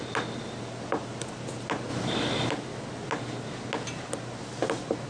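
Short sharp clicks, about eight of them at uneven intervals of half a second to a second, typical of keypad buttons being pressed on an ultrasonic thickness gauge while its velocity setting is nudged to fine-tune the half-inch calibration reading.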